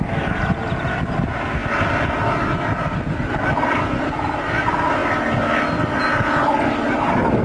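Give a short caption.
Ultralight trike's engine and propeller running at high power through its takeoff and flight overhead.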